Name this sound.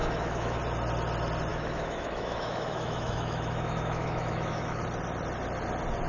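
tractor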